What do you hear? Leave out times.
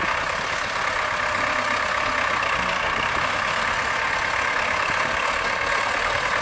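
MTZ-80 tractor's four-cylinder diesel engine running during front-loader work.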